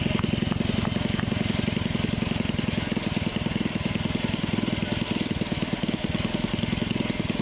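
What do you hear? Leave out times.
A 212cc single-cylinder four-stroke engine on a motorized kayak, running loud and steady while it drives the kayak out across the water.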